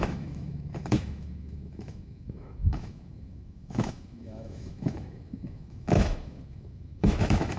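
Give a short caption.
A standing dead tree trunk being shoved back and forth.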